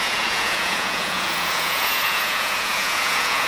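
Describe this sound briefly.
A South Western Railway Class 450 Desiro electric multiple unit pulls out of the platform with the whine of its traction motors, which shift in pitch as it moves off.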